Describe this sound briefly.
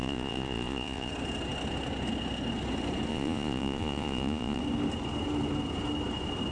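English Electric Class 40 diesel locomotive drawing slowly past, its 16-cylinder engine rumbling under a steady high turbocharger whistle.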